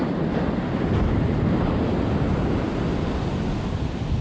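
Ocean surf washing up the beach, surging in at the start and slowly easing off, with wind noise on the microphone.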